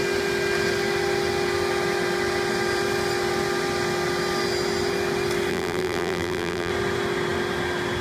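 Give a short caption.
CNC router spindle running steadily as it machines thin aluminum sheet with a vinyl overlay, with dust extraction drawing air through the hose. The result is a constant whine over an even rushing noise.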